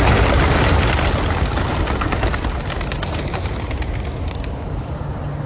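A flock of about 150 racing pigeons taking off together as they are released from a transport trailer: a dense rush of flapping wings with many sharp wing claps, loudest at first and fading as the flock flies away.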